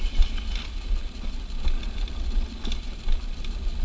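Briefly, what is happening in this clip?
Summer gravity toboggan rolling along its metal trough track, a steady low rumble with scattered light clicks.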